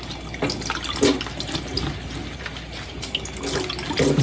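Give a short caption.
Water running and splashing, with irregular clinks throughout and a few soft knocks.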